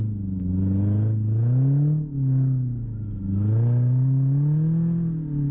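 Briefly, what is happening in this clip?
Mercedes W203 C-Class Kompressor's supercharged four-cylinder engine, heard from inside the cabin, revving up and down over and over.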